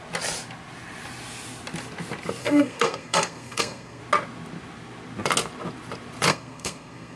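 Irregular sharp taps and clicks, about a dozen over five seconds, from small plastic toy figurines and props being handled and set down on a desk.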